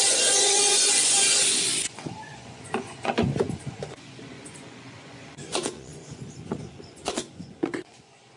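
An angle grinder with a sanding disc runs against the wooden rim with a steady whine for about two seconds, then cuts off abruptly. After that, wooden pieces are handled and set down on a workbench, with light knocks and a few sharp wooden clacks near the end, the loudest sounds here.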